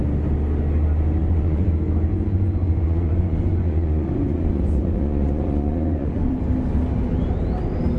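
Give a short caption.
A 2004 Gillig Phantom transit bus's Cummins ISL diesel engine and Voith D864.3E automatic transmission running.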